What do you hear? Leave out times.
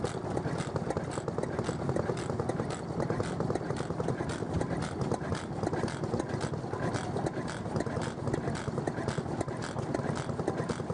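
Petter stationary oil engine running steadily, with a fast, even clatter from its valve gear and exhaust.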